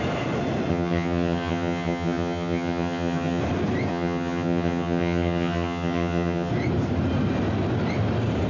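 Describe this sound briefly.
Double-stack intermodal container cars of a freight train rolling past: steady rumble and rattle of steel wheels on the rails, with a thin high wheel squeal at times.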